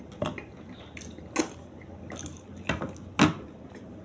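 Short, wet smacking and squelching eating sounds from hand-eating okra stew and amala. Four sharper smacks come at irregular intervals of about a second, the loudest near the end.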